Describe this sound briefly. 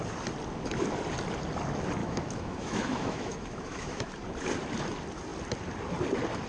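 Water splashing and dripping from kayak paddle strokes, with the sea lapping around the hull and wind buffeting the microphone.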